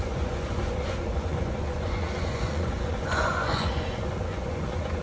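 Steady low hum of a running room heater.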